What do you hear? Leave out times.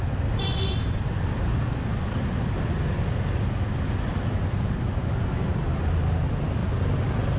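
Street traffic: a steady low rumble of passing motor vehicles.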